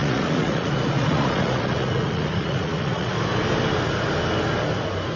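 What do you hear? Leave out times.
Holden RG Colorado ute's engine running steadily as it crawls up rock steps on a steep off-road track.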